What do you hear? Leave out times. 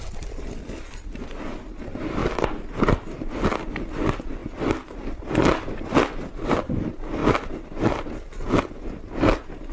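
Close-miked biting and chewing of coloured crushed ice, a rapid steady run of crisp crunches.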